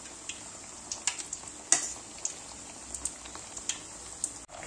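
Hot oil sizzling and bubbling steadily around urad-dal vadas (gatti garelu) deep-frying on a low flame, with scattered sharp crackles and pops.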